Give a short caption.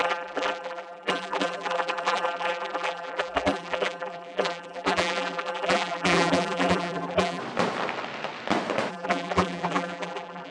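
Aerial fireworks going off in quick succession: a dense, continuous stream of sharp bangs and crackling from bursting shells, with no let-up.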